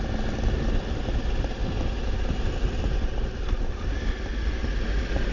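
Triumph Tiger 955i's three-cylinder engine running as the motorcycle rides along, under a steady low rumble of wind noise on the bike-mounted camera's microphone.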